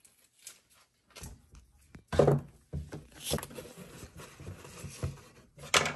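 Handling of a cardboard box and a roll of clear packing tape: rustling and small clicks, with two sharp knocks, one about two seconds in and one about five and a half seconds in.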